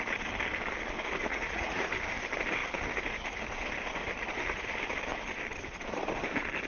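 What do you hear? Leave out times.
Mountain bike riding fast over a snowy trail.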